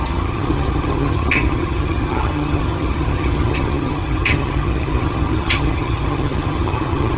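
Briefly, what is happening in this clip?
Laddomat 21 charging unit on a wood-fired boiler, its circulation pump running with a steady hum. About six sharp ticks come at irregular moments over it.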